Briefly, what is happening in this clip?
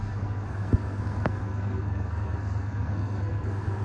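Fujitec ZEXIA traction lift car travelling in its shaft at 60 m/min, heard from inside the car: a steady low hum and rumble with faint steady tones, and a couple of small clicks.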